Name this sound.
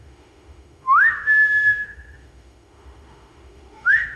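whistling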